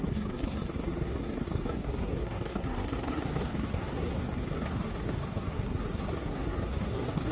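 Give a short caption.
Big ocean waves breaking and surf washing over shore rocks: a steady, loud rushing noise, with a choppy low rumble of wind buffeting the microphone.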